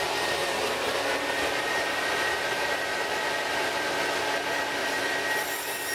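Table saw running at full speed, a steady motor whine with blade noise, as its blade cuts the interlocking key off the top of a foam insulated concrete form block.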